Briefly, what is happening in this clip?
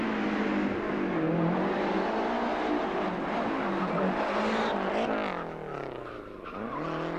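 Rally car engines at full effort on a stage, the note rising and falling repeatedly as the cars brake, change gear and accelerate hard.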